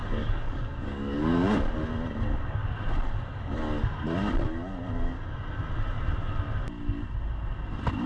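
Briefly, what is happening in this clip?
Dirt bike engine revving up and down as it is ridden, its pitch climbing sharply on the throttle several times, over a heavy wind rumble on the microphone.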